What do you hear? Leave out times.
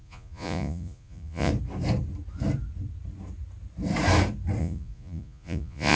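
Hands handling and fitting a small toothed pulley and spacer into a 3D printer's Y-axis bracket.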